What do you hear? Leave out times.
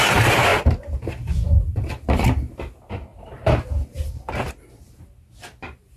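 Clear plastic bag crinkling and tearing in two long rustling stretches as a model airliner is unwrapped, with scattered light clicks and knocks of handling the packaging in between.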